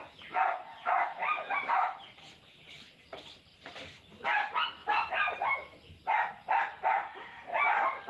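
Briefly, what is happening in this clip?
Chickens clucking in several bursts of rapid calls, with quieter stretches between.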